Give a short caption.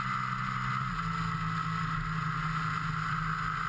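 Engine of the camera vehicle running steadily at cruising speed, with road and wind noise.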